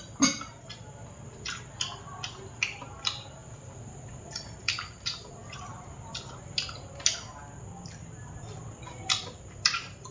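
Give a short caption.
A man eating: wet chewing and smacking clicks from the mouth at irregular intervals.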